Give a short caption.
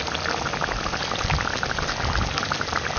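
Fish pulusu boiling in a steel kadai, a steady dense crackle of popping bubbles.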